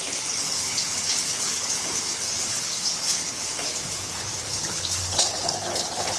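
Chicken kabab patties sizzling in shallow oil on a flat tawa griddle: a steady hiss with fine crackling.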